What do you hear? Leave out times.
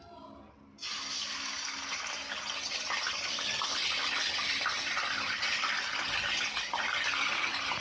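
Raw chicken pieces sizzling and crackling in hot oil in a frying pan.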